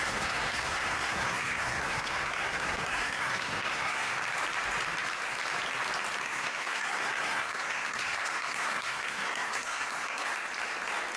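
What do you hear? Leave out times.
Audience applauding.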